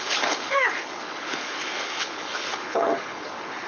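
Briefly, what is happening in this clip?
Footsteps on a bark-chip path, with scattered clicks, knocks and rustles of wooden garden canes and netting being carried and handled.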